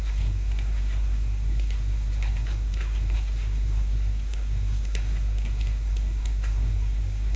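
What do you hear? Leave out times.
Computer keyboard keys tapped in scattered ones and twos as shortcut keys are entered, over a steady low electrical hum.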